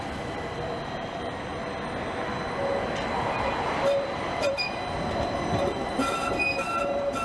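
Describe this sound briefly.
AnsaldoBreda Sirio low-floor trams running on street track, with rolling rumble and clatter from the wheels on the rails.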